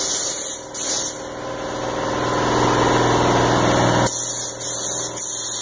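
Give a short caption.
Air-powered paint spray gun hissing as it sprays paint onto a truck body, in repeated bursts that stop and start as the trigger is released and pulled again. A faint steady hum runs underneath.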